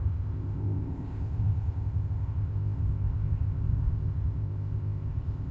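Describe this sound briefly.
Cabin noise of a Hyundai Accent 1.5L driving in city traffic.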